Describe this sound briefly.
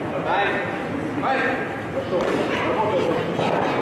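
Voices shouting in a large, echoing sports hall, with a few sharp smacks cutting through.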